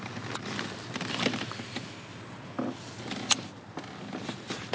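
Handling of a baitcasting reel and rod: a few scattered clicks and knocks over a steady low background noise.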